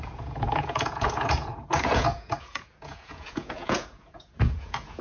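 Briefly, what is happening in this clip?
Acrylic cutting plates being run through a hand-cranked Stampin' Cut & Emboss die-cutting machine and lifted out. Irregular plastic clicks and clacks.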